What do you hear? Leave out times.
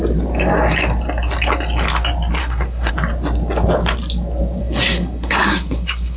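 A person chewing and eating food close to the microphone: wet mouth sounds and many small clicks.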